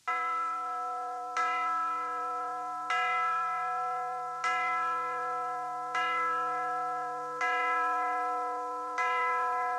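A clock chiming seven o'clock: seven bell-like strikes about a second and a half apart, each ringing on into the next, with the last one fading away near the end.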